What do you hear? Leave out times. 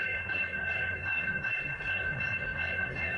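Railroad level-crossing bell ringing in steady, rapid, even strokes as a freight train approaches.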